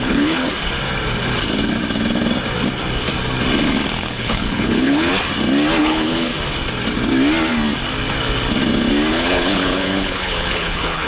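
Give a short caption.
Dirt bike engine revving up and falling back over and over as the throttle is opened and closed.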